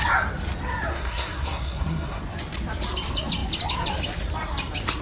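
Birds chirping and calling: short curved calls and a quick run of high chirps about two and a half seconds in, over a steady low rumble.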